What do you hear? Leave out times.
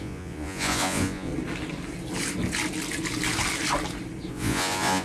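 Trowel and wooden board scraping and turning wet cement-and-gravel mix: a series of faint, irregular gritty scrapes with a wet, watery quality.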